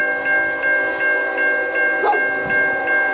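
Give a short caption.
A dog barks in quick runs of several barks.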